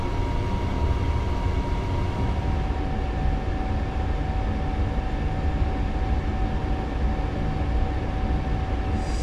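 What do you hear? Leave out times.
Aircraft-carrier machinery and jet noise: a steady mechanical hum.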